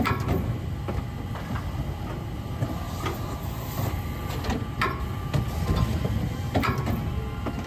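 Automatic carton erector on a packaging line running, folding corrugated cardboard blanks into boxes: a steady mechanical hiss and hum with sharp clacks every two seconds or so.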